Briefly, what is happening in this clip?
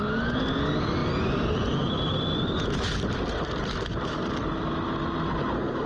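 Onboard audio of an Arrma Limitless RC car on a full-throttle speed run: its electric motor whines in pitch glides that rise as it accelerates, over loud wind and tyre rush.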